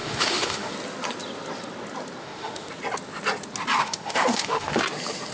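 A yellow Labrador retriever panting in short, irregular breaths, loudest about three and a half to four and a half seconds in.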